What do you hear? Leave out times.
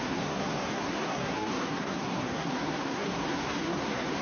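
Whitewater rapid rushing steadily: a loud, even wash of churning water at a big river drop.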